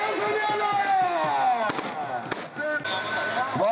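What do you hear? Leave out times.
A man's raised voice calling out continuously over crowd noise.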